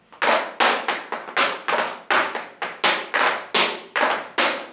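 Flamenco palmas: sharp hand claps at a steady pace of about three a second, keeping the bulería rhythm. They start about half a second in.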